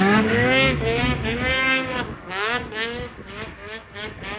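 Snowmobile engine revving up and down several times as the sled pushes through deep powder snow. It is loudest about the first second or two.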